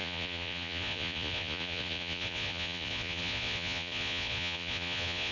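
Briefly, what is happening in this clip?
Groundnut thresher (haler) running steadily.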